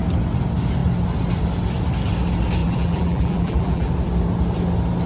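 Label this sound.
machine hum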